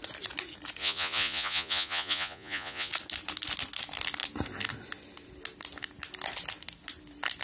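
Hockey trading cards being shuffled through by hand: a quick run of dry slides, flicks and rustles, thinning out after about three seconds.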